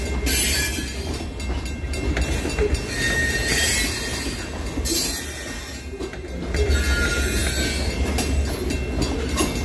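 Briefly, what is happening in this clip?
A freight train of grain cars rolling past at low speed, with a steady low rumble and wheels clacking over the rail joints. Brief high wheel squeals come now and then.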